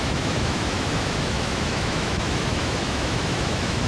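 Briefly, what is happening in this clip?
Steady hiss of background noise.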